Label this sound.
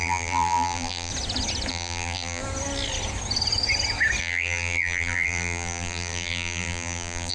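birds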